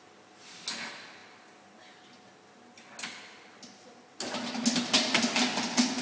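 AOCNO bakery planetary mixer being handled with a few clicks, then switched on about halfway through: its motor starts abruptly and runs loudly with a steady hum and a continuous rattling clatter.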